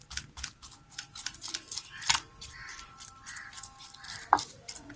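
Wooden pestle pounding soft cooked mustard greens in a wooden mortar: a quick run of dull strokes, with a couple of louder knocks partway through.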